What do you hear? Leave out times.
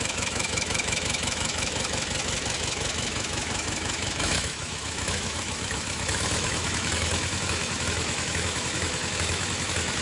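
Allis-Chalmers WD45's four-cylinder gasoline engine running steadily with a quick, even firing beat.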